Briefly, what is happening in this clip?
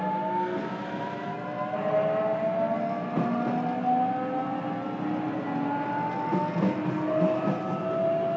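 Traction motors and inverter of a JR Kyushu 813 series electric train, heard in the motor car, pulling away from a stop.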